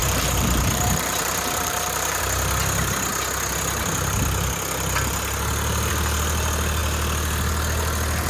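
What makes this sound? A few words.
tractor engine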